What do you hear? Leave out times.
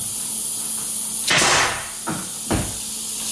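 Pneumatic nail gun firing nails into wooden window trim.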